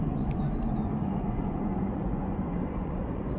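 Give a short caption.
Steady outdoor background noise with a low hum that sags slightly in pitch, and small birds chirping in short high bursts now and then.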